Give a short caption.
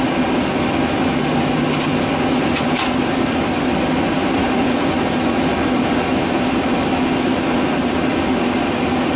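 Steady drone inside a Boeing 737 cockpit on the ground, the aircraft's running systems and air conditioning humming evenly.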